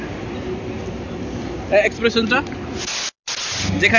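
Steady low outdoor background rumble with a few spoken words about two seconds in, then a short burst of hiss broken by a brief dropout at an edit cut.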